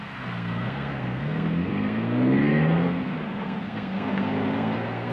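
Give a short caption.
Steady rain falling.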